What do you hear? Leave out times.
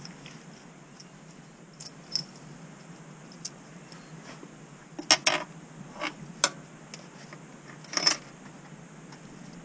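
Widely spaced light metallic clinks and clicks of hand tools and bolts being handled on an engine's intake manifold.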